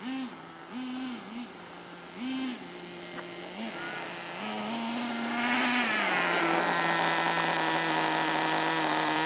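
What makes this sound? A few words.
RC nitro engine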